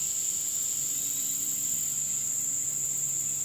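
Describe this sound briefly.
Steady, high-pitched chorus of insects trilling without a break.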